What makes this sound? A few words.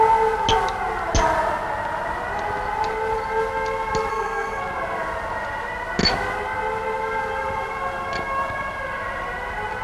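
siren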